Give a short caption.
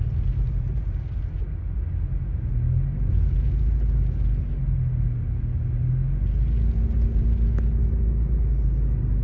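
Car driving on a snow-covered road, heard from inside the cabin: a steady low rumble of engine and tyres.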